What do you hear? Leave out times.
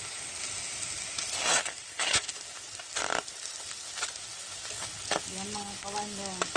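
Chicken pieces sizzling in a hot stainless steel pot as they are first heated, a steady hiss.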